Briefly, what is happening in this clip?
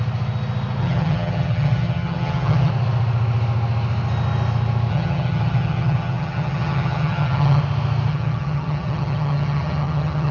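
EMD SD70ACe diesel-electric helper locomotives, 16-cylinder two-stroke diesels, working hard to get a loaded coal train moving upgrade: a loud, steady low engine drone that swells and eases slightly, with thin steady high tones riding over it.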